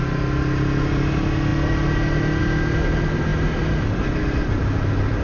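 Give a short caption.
Honda CBF500's parallel-twin engine running steadily while riding at a cruise, its pitch rising and falling slightly with small throttle changes, over a constant rushing noise.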